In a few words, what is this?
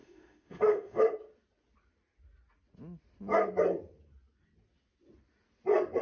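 puppy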